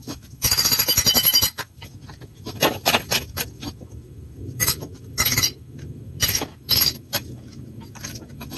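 Hand tools knocking and clinking against the metal hub of an old axle's wheel: a quick rattling run of clicks about half a second in, then scattered single taps and knocks.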